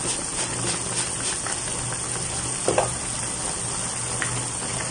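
Vegetable soup boiling hard in a pan on a gas stove, bubbling and crackling steadily, with one brief louder pop about three seconds in.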